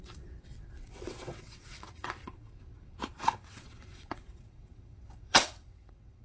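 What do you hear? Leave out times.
Wesco 20V cordless brushed 1/2-inch impact wrench free-spinning with no load on its variable-speed trigger. A few light handling clicks and knocks come first.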